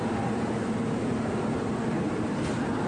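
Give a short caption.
Kintetsu 2013 series electric train standing at the platform, its onboard equipment giving a steady hum over a constant hiss.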